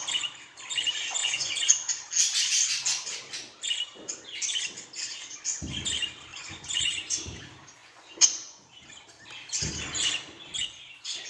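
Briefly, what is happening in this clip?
Budgerigar warbling.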